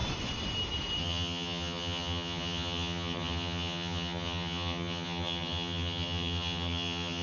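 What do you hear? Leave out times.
Rain-swollen monsoon waterfall in full flood, water rushing and churning over rocks in a steady, unbroken wash of noise.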